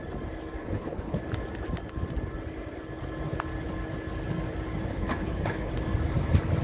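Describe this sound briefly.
East Midlands Railway Class 170 Turbostar diesel multiple unit approaching and passing at low speed, its diesel engine growing steadily louder.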